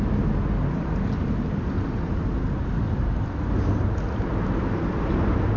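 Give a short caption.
Road traffic crossing a bridge: a steady rumble of passing vehicles that swells and fades, with a few faint clicks.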